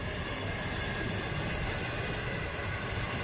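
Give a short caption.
A long train of green passenger coaches rolling past close by, with a steady noise of wheels on rail.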